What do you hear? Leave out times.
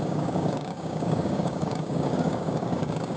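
Several racing go-karts with 5 hp Briggs & Stratton Raptor flathead single-cylinder engines running as they circle a dirt oval.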